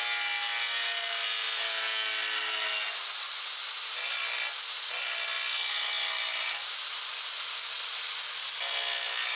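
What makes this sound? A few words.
angle grinder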